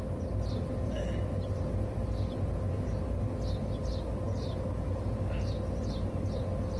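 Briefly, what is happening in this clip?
Steady low outdoor rumble with a constant hum, and many short, high bird chirps scattered throughout.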